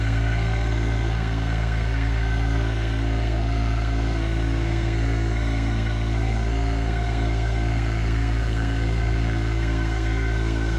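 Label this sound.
engine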